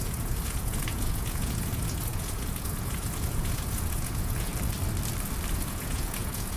Eastside, Milwaukee, WI, USA - thunderstorm, WLD 2015